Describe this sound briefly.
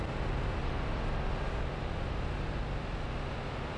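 Jet airliner engines running loud.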